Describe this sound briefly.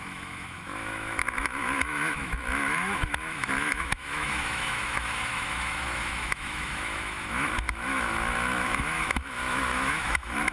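Motocross bike engine under hard riding, revving up and falling back again and again as the rider accelerates and shifts around the track, with wind rushing over the microphone. A few sharp knocks come through as the bike hits bumps.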